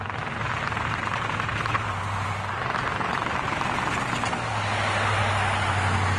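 2023 Ford F-Series Super Duty pickup driving past on a concrete test road: a steady low engine note under tyre and road noise, growing louder toward the end.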